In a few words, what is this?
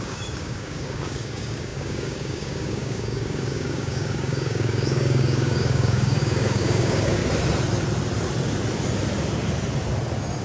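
vehicle engine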